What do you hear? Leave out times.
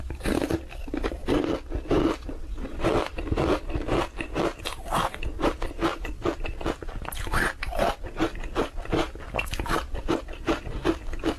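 Close, loud crunching of a stick of frozen ice coated in matcha powder being bitten and chewed, a rapid run of sharp cracks with no pause.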